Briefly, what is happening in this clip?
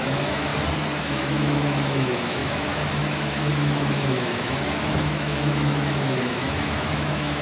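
Vax Commercial VCU-03C upright vacuum cleaner running as it is pushed back and forth over carpet.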